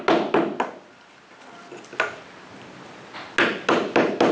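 Hammer tapping a wooden plank into place with sharp knocks: a quick run of four at the start, a single one about two seconds in, and a quick run of five near the end.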